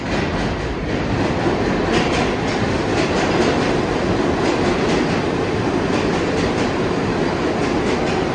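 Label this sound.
subway train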